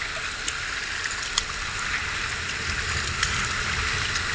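Rushing river water around a kayak, with small splashes from the paddle and a low rumble of wind on the boat-mounted microphone; the rush of the rapids grows louder toward the end as the boat nears the white water.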